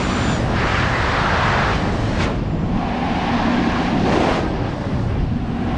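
Loud rushing wind from a wingsuit flight in freefall, buffeting the camera's microphone in a steady roar of noise that swells and eases slightly.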